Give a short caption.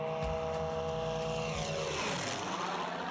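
Propeller-driven piston-engine aircraft flying past.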